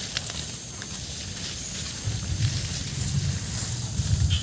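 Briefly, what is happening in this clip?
Cattle grazing in dense leafy undergrowth.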